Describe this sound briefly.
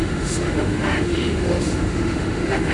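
Steady road and engine noise inside the cabin of a minivan travelling at highway speed, a constant low drone.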